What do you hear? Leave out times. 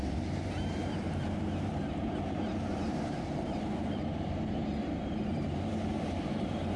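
Passenger hovercraft running at speed across open water, its twin ducted propellers and engines giving a steady drone, mixed with wind rumbling on the microphone.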